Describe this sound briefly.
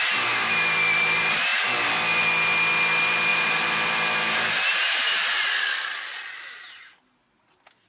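Bosch GBH 4-32 DFR rotary hammer drilling into a concrete block.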